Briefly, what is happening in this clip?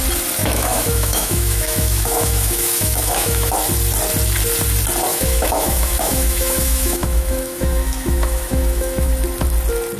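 Chopped onion sizzling in hot oil in an aluminium kadai, with a steady hiss throughout. A perforated metal ladle clinks and scrapes against the pan in clusters of clicks as the onion is stirred.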